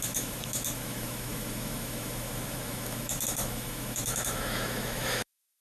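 Computer keyboard keystrokes in a few short, faint bursts of clicks over a steady low hum. The sound cuts off suddenly near the end.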